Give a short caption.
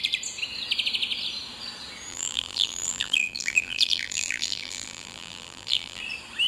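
Birds chirping and calling outdoors, many short calls and trills overlapping.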